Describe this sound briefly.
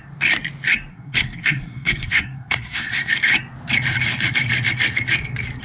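A wire-bristle battery terminal cleaning brush is twisted back and forth inside a battery cable clamp: a rapid, rasping scrape that comes in several bouts with short pauses. It is scrubbing the clamp's dull copper back to bright, clean metal.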